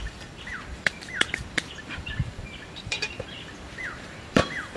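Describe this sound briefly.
Small birds chirping in short, quick downward notes.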